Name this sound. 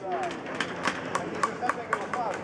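carving chisel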